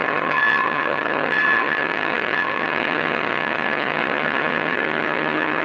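Train running beside the listener: a steady rushing rumble with faint sustained high tones over it.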